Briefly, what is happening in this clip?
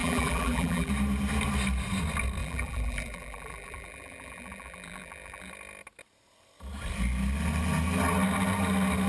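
Hexacopter's six brushless motors with 12-inch propellers running steadily.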